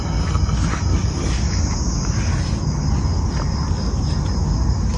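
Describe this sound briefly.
Night insects chirring steadily in a continuous high-pitched band, over a low rumble.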